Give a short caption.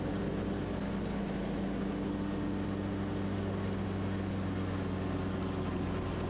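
Commercial lawn mower's engine running steadily at a constant speed, heard close up from the operator's position.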